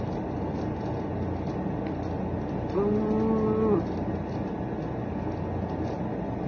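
A woman's closed-mouth "mmm" hum of enjoyment while chewing food, held at one pitch for about a second, around two and a half seconds in, over a steady background hiss.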